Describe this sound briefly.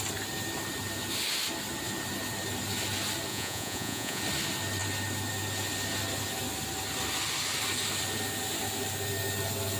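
Feed mixer with a screw auger running steadily under test, a constant mechanical hum, with a few brief swells of rushing noise.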